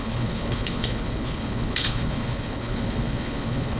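A few sharp computer keyboard keystrokes, the loudest about two seconds in, over a steady low hum.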